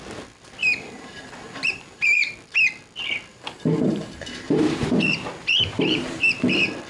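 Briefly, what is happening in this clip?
Budgerigar chicks about two to three weeks old cheeping.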